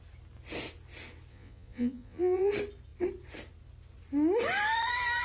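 A cat meowing: a few short, low calls near the middle, then one long meow that rises steeply in pitch and is held for about a second and a half.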